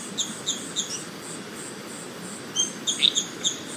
Iracambi - the pond
recorded at Iracambi, a NGO dedicated to protect and grow the Atlantic Forest